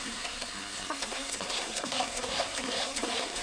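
Domestic sewing machine stitching slowly for free-motion ruler work: faint irregular ticking over a low steady hum.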